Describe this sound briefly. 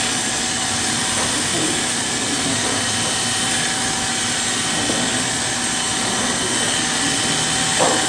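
Corded electric hair clippers running steadily with an even hum, cutting hair clipper-over-comb.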